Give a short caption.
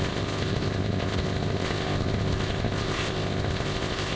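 Two-stroke chainsaw running steadily while cutting lengthwise through a log in an Alaskan chainsaw mill.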